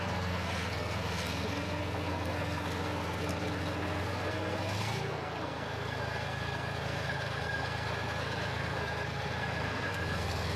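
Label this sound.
tank engine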